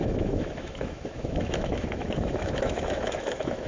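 Mountain bike rolling down a loose gravel and rock trail: tyres crunching over stones, with many small rattles and clicks from the bike and one sharper knock near the end.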